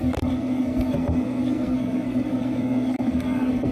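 Steady motor hum of a Traeger pellet grill running, with two sharp clicks in the first second and a half as a hand-pumped hydraulic wire crimping tool is worked to swage a cable fitting.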